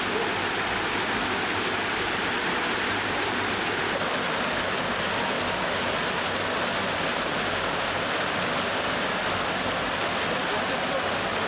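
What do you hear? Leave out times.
Stream water rushing and splashing over a small drop in a steady, even noise.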